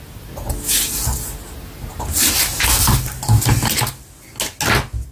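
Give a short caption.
Rustling and light knocks of paper and drawing tools being handled on a desk, in irregular bursts.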